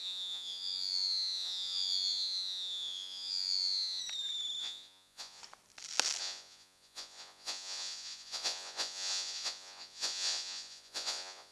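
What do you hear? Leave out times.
Fireworks going off.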